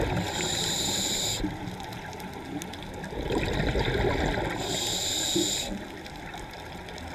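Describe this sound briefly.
Scuba regulator breathing underwater.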